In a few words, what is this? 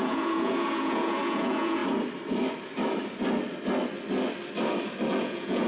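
model train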